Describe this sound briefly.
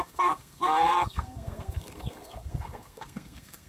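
Silkie chickens clucking and cackling.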